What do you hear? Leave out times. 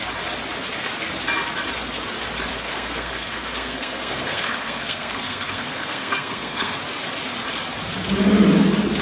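Rain falling steadily, an even hiss.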